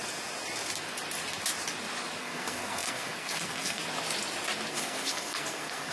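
Scattered small clicks and rattles of plastic Lego pieces being handled and picked through, a few sharper clicks standing out, over a faint quiet room background.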